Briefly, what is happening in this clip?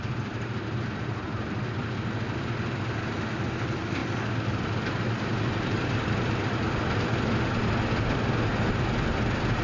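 Claas Lexion 780 combine harvester running while harvesting standing wheat: a steady heavy engine and machinery drone.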